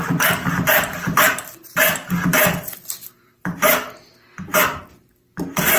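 Hand plane taking quick, short strokes along a corner of a square wooden stick, shaving it down toward an octagon. The strokes come several half a second in runs, with brief pauses between the runs.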